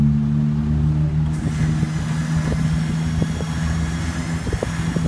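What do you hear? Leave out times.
Pickup truck's engine running steadily while it slowly moves a shed on a trailer.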